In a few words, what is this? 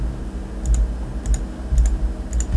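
computer mouse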